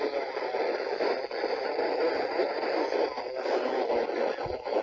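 CB radio receiving with nothing readable on the channel: a steady rush of band noise and hiss from the set's small external speaker, taken from a Nokia car phone kit. Garbled sideband splatter from skip conditions is mixed into the noise.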